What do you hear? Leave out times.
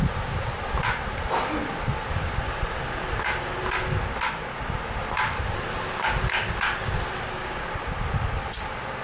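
A knife slicing ivy gourds (tindora) into thin rounds against a cutting board.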